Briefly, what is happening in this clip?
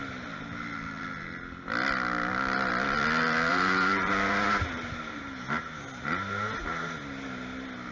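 Dirt bike engine heard from the rider's helmet camera, revving up hard under throttle and falling off between, rising and dropping in pitch through the gears over and over, with three long loud pulls and quieter dips between them.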